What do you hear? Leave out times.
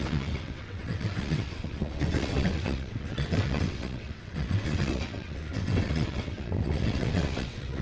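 CSX freight train's cars rolling past at close range.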